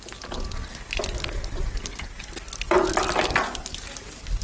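Clicks and rubbing from a pressure washer hose's threaded coupling being screwed by hand onto the spray gun, with one louder handling noise lasting under a second about two and a half seconds in.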